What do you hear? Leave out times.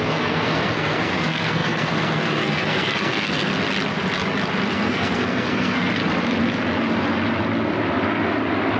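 A massed formation of some twenty WWII propeller-driven warbirds flying over together, their piston engines blending into one loud, continuous drone.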